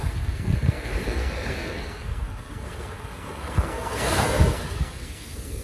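Gentle ocean waves lapping and washing on shore, one wave surging in more loudly about four seconds in. Wind buffets the microphone with low rumbles underneath.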